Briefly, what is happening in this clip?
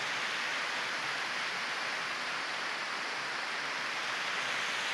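Water rushing over a small stone weir and sluice into a pond.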